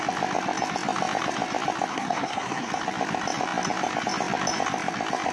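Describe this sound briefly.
Dongfeng R175A single-cylinder diesel engine running steadily at a constant speed with a rapid, even exhaust beat: the engine has started and keeps running after its overhaul.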